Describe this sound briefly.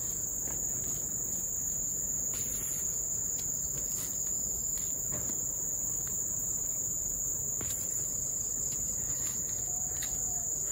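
A steady high-pitched insect drone runs throughout. Over it come scattered dull knocks of a hoe chopping into soil.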